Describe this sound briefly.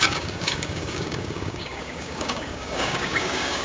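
Scattered clicks, taps and rustling from a long green bamboo tube being handled.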